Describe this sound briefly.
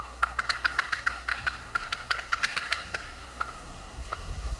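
Wild turkeys calling.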